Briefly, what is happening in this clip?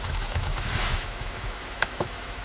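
Typing on a computer keyboard.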